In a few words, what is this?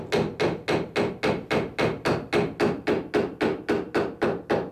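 hand tool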